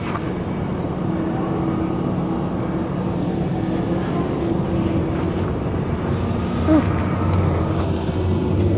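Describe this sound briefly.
An engine running steadily in the background, a low, even hum with no change in pitch.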